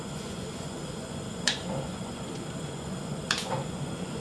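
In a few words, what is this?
spoon stirring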